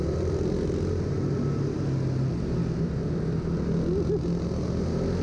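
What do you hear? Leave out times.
Mini motorcycle engines running, their pitch rising and falling with the throttle, over a loud low rumble.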